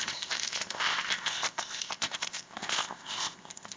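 A small plastic zip-lock bag crinkling as it is handled and opened, a quick run of crackles that thins out toward the end.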